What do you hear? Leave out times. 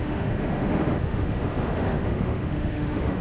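Electric motor and propeller of a Quanum Observer FPV model plane running steadily in flight, heard from onboard with wind rushing over the microphone.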